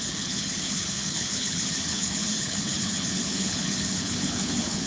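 Steady outdoor background noise: a constant low hum under an even high hiss, with no monkey calls.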